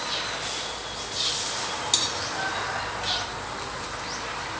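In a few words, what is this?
bird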